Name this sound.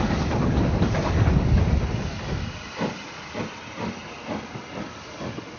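steam train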